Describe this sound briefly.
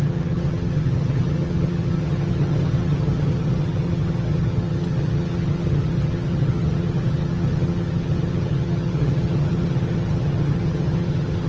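Cessna 210's six-cylinder piston engine and propeller droning steadily in cruise flight, heard from inside the cabin.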